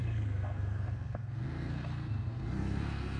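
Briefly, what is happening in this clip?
Engine of a small motor-ride vehicle running steadily under its riders.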